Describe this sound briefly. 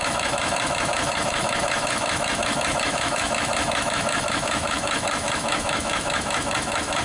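Small rotary valve model steam engine running on compressed air.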